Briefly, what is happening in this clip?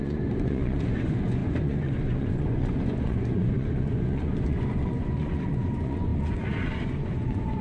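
Airliner cabin noise: a steady, loud rumble of engines and airflow.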